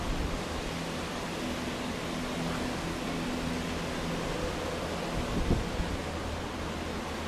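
Steady rushing noise of floor air movers (carpet dryers) running to dry out flood water, with a low hum under it. A low thump about five and a half seconds in.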